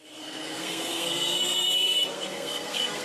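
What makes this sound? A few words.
vehicle engine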